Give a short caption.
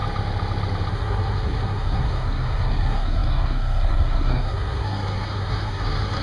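Car engine idling with a steady low hum.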